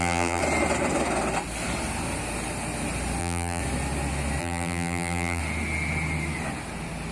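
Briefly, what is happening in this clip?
Truck-mounted borewell drilling rig running at the borehole: a steady diesel engine and compressor drone under a loud rushing hiss.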